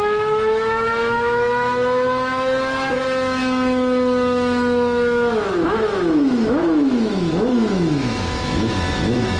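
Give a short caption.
2020 Yamaha R6's inline-four revving hard on a chassis dyno through a homemade, modified stock exhaust.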